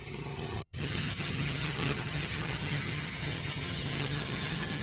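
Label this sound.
vehicle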